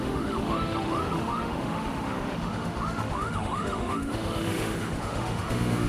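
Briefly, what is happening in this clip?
Police vehicle siren in a fast yelp.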